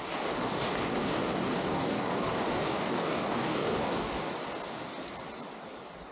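Atlantic surf: a wave breaking and washing up the sand, a rushing that swells quickly, holds for a couple of seconds, then slowly fades away.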